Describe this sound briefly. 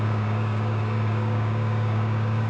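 International 686 tractor engine running steadily at a constant working speed, a loud even drone with no change in pitch.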